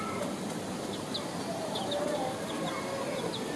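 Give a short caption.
A hen dust-bathing in loose soil and mulch: mostly quiet.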